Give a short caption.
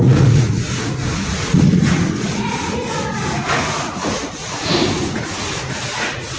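A hand rubbing wet grain polish over a wooden door panel: repeated soft scuffing, wiping strokes.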